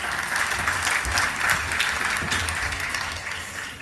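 Audience applause with many hands clapping at once. It is faint and dies away near the end.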